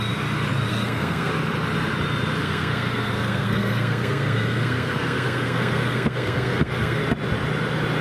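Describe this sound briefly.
Tank driving off on a dirt road: its engine runs with a steady low drone and a faint high whine.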